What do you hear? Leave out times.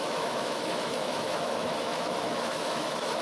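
Iron Man Fireworks '5 Minute Safari' ground fountain burning with a continuous hissing spray of sparks.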